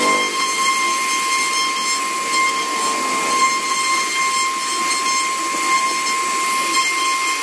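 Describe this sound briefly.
CNC router spindle cutting wood: a steady high whine with a constant hiss of the bit chipping through the board.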